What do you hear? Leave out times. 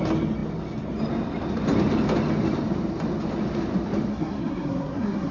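Manx Electric Railway electric tramcar running along the line: a steady running noise of motors and wheels.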